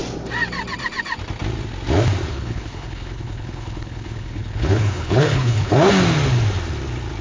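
Motorcycle engine idling and revved in about six short blips, the pitch rising and falling back each time, the longest blip a little past the middle.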